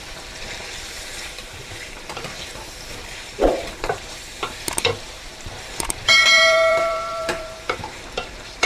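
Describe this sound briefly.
Beef pieces sizzling as they fry in a pan, stirred with a wooden spatula that scrapes now and then.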